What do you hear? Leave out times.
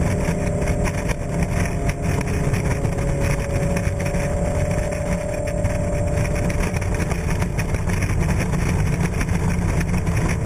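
Loud, steady rush of wind and road noise on a vehicle-mounted camera at highway speed.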